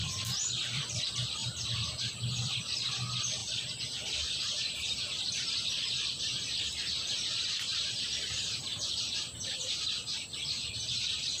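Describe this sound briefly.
Backyard outdoor ambience: a steady high-pitched hiss with scattered bird chirps, over a faint low hum that comes and goes.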